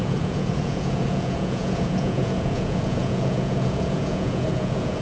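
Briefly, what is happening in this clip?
Passenger train running, heard from inside the carriage: a steady rolling noise with a low hum.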